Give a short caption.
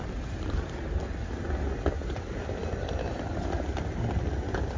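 City-street ambience: traffic passing and people talking in the background over a steady low rumble.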